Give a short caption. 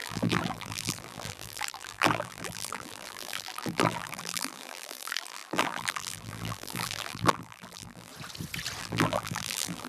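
Canoe paddle strokes in lake water.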